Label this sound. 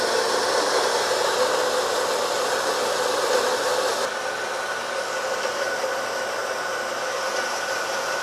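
band saw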